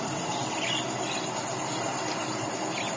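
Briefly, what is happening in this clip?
Budgerigars chirping.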